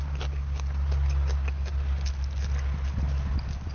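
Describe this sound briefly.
Close-miked eating: biting and chewing, with many short crunchy bites and wet mouth clicks.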